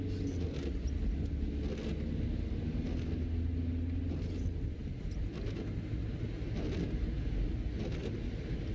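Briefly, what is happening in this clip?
Inside a car: a steady low rumble of the engine and road.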